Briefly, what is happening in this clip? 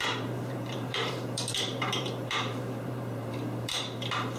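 Steel wrench clinking on a bolt and nut as the nut is tightened down to lock the bolt against a steel mobile-base frame: about a dozen sharp metallic clicks at uneven intervals.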